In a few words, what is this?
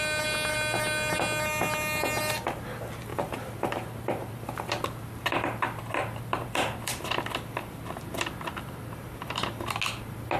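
screwdriver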